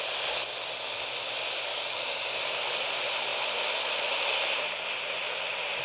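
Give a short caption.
Steady hissing static from a portable radio's AM band.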